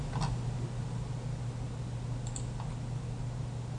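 A few faint computer mouse clicks, spaced irregularly, over a steady low electrical hum.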